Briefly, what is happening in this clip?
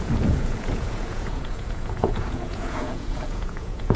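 Hot oil sizzling and bubbling around flour-coated potato rings deep-frying in a pan, with scattered light clicks of wooden chopsticks against the pan and rings.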